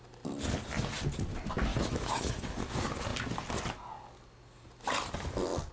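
An English bulldog making noisy vocal sounds in two bouts: a long one starting about half a second in and lasting over three seconds, then a shorter one near the end.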